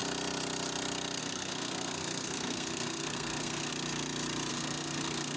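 Two-wheel tractor's small petrol engine running steadily, an even mechanical drone with no change in speed.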